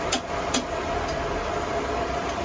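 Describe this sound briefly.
Metal lathe running steadily, its spindle turning with a low hum and a steady whine.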